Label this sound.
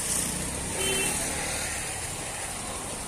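motor vehicle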